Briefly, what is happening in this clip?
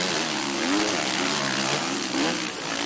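Motocross bike engines running on the track, a steady droning note whose pitch keeps rising and falling as riders throttle on and off.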